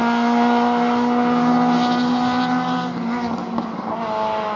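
A hatchback race car's engine at high revs, the pitch held nearly steady and sagging slightly through a corner; about three and a half seconds in the revs drop off, then climb again as the car pulls away.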